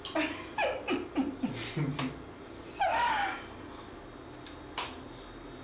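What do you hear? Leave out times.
A woman making a quick run of short throat noises while eating.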